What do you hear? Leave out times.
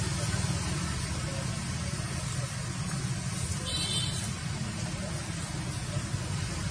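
Steady low rumbling background noise.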